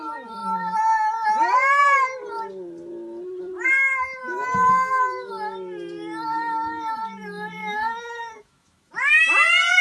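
Two cats yowling at each other in a standoff: long, drawn-out caterwauls that waver up and down in pitch, with a short break about eight and a half seconds in and a louder, rising yowl near the end.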